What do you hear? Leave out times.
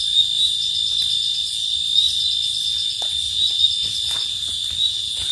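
A chorus of crickets trilling steadily in a high, finely pulsing drone that fills the whole stretch, with a few faint scuffs and knocks underneath.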